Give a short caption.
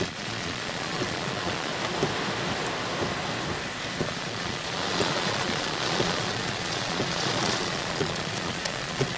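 Heavy tropical-storm rain on a car while it drives, a loud steady wash with the car's road noise underneath.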